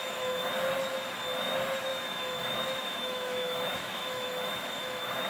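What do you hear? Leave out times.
Vacuum cleaner running with its hose nozzle at a puppy's mouth, the suction making a steady tone over a hiss.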